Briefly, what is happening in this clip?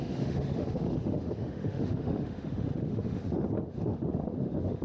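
Steady wind rushing over the microphone and road noise from a bicycle riding along a paved highway, with motor traffic passing.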